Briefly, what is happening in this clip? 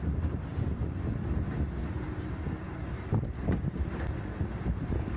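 Volk's Electric Railway two-axle car running along its narrow-gauge track.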